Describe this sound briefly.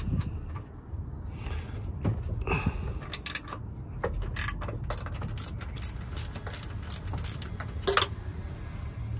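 Hand socket ratchet clicking in short, irregular runs, with scattered sharp metal clicks, as the 14 mm bolts holding the intercooler bracket are backed out.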